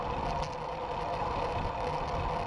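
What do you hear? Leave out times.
Steady wind rush and tyre noise from a road bike riding at speed, picked up by a handlebar-mounted camera.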